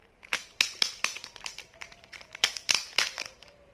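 Plastic packaging of a photocard set crinkling and crackling as it is pulled open by hand, in irregular sharp crackles and rustles.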